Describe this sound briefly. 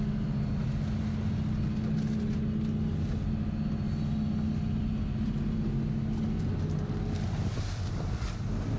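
A lobster boat's engine running steadily under way, with wind buffeting the microphone and water rushing past the hull.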